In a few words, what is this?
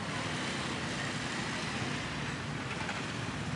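road traffic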